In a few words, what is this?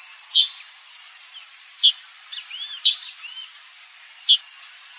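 mockingbird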